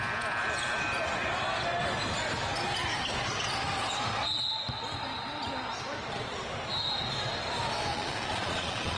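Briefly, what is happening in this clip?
Live sound of a basketball game in a large gym: a basketball bouncing on the hardwood as it is dribbled, over indistinct voices of players and spectators.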